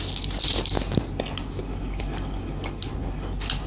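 Mouth sounds of a bite of soft sausage bread being chewed, heard close up: scattered small clicks and crackles, thicker in the first second and a half, then fainter chewing.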